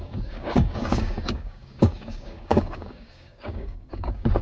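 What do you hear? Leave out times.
Stiff moulded rubber floor liner being shoved and pressed into place on a truck's rear floor: irregular knocks, thumps and rubbing as the centre section is worked onto its snap-in retaining points without seating.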